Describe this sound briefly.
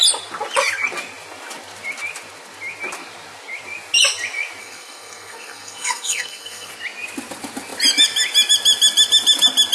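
Birds calling: scattered short high chirps and whistles.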